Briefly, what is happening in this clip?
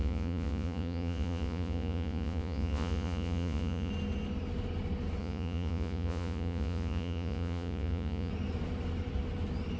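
Cabin sound of an Alexander Dennis Enviro 200 MMC single-decker bus under way.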